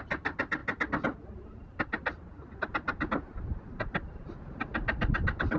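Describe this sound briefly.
Hammer striking the handle of a wood chisel held upright in a wooden block, chopping out a notch for a joint.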